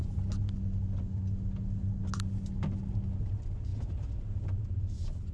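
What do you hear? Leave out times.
Inside a moving pickup's cab on a wet dirt road: a steady low rumble of engine and tyres, with scattered sharp ticks and clicks throughout.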